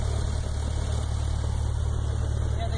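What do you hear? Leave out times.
Piston engine of a single-engine high-wing light aircraft running steadily at low power while taxiing, heard inside the cabin as a steady low drone.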